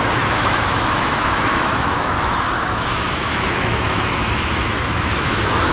erkrath, hochdahler strasse, autobahn, a3
soundmap: erkrath/ nrw
verkehr auf der A3 aufgenommen morgens im märz 2007 auf einer kleinen autobahnbrücke
project: social ambiences/ - in & outdoor nearfield recordings